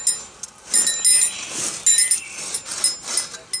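Steel folding-saw blades clinking together and ringing, a string of short, bright metallic clinks as two saws are handled side by side.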